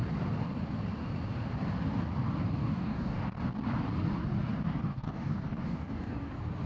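F-16 fighter jet's engine running at taxi power: a steady low rumble.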